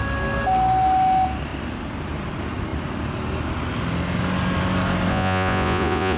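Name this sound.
level crossing alarm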